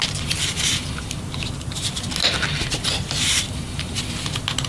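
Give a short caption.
Carving knife whittling a small wooden figure: short scraping slices through the wood, with scattered sharp clicks as the blade cuts in and chips break away, over a steady low hum.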